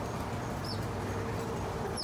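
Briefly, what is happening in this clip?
A few short chirps from house sparrows, each sweeping quickly downward in pitch.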